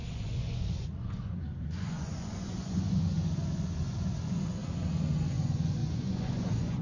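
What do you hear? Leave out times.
Aerosol spray paint can hissing in long bursts as silver chrome paint is sprayed onto a wall.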